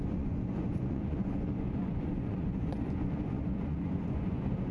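Cabin noise of an Airbus A340-600 at take-off, heard inside the cabin over the wing: its four Rolls-Royce Trent 500 engines give a steady low rumble with a faint steady hum as the airliner lifts off and climbs.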